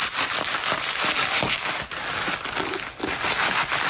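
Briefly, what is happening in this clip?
Plastic bubble wrap crinkling and crackling as it is slit with a sharp knife and pulled away by hand, in quick, irregular bursts of crackle.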